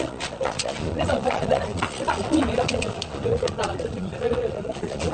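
Short scrapes and ticks of a steel blade cutting into wet cement plaster, under background voices and cooing.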